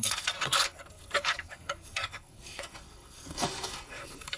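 Irregular metallic clicks and clinks of a wrench being worked on an engine's oil drain plug, loosening it for an oil change.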